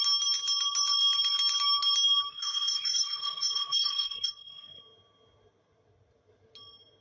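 Small brass hand bell shaken rapidly, its clapper striking many times a second over a clear ringing tone. The shaking stops about four and a half seconds in and the ring fades away, with one brief faint ring near the end.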